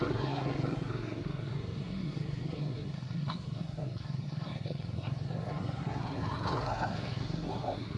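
A steady low motor hum throughout, with short stretches of voices over it about half a second in and again near the end.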